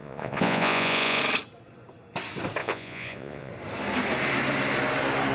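Pneumatic wheel gun rattling loudly for about a second as a centre-lock wheel nut is spun on during a tyre change, with clanks of the wheel before and after it. From about three and a half seconds in, a steady engine hum builds.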